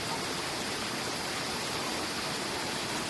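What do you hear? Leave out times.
Waterfall rushing steadily, water pouring over rock ledges and plunging into a pool.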